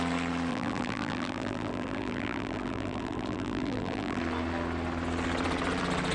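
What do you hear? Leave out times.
Light helicopters flying past.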